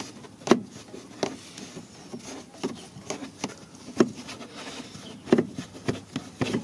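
A hand-held Phillips screwdriver working a screw out of a car door trim panel. The tool and the plastic trim make irregular clicks, scrapes and small knocks.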